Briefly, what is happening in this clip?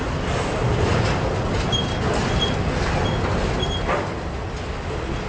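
Double-stack intermodal container train rolling slowly past.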